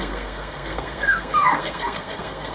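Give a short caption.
Litter of 17-day-old puppies squeaking and whimpering.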